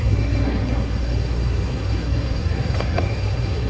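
Steady low mechanical hum of a grocery store's background, with a faint high-pitched whine over it. A light click about three seconds in as a cardboard box of instant coffee is lifted off the shelf.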